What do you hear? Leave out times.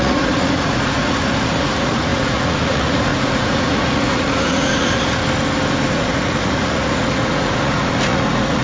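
Scania 124GB crane truck's diesel engine running steadily to drive the hydraulics as the loader crane's boom is raised and extended, with a steady whine over the engine rumble.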